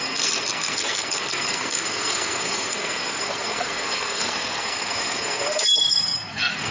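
Quick runs of ratchet clicks as bolts are run down on the flange of a Komatsu HPV95 hydraulic pump, over a steady workshop machinery drone. About five and a half seconds in comes one short, loud metallic ring.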